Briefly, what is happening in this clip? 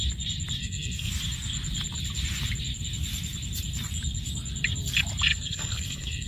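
Hands digging through wet mud and shallow water for mud clams: soft squelches and small splashes.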